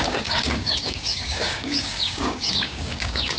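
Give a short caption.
A dog's sounds mixed with the clicking and crunching of loose river stones as a large dog walks over them.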